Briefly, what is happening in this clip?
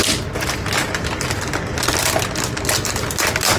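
Hard plastic tub and lid being handled, giving sharp clicks and clacks.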